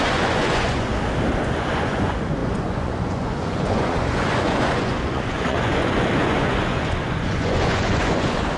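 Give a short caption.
Small waves lapping and washing up a sandy shore.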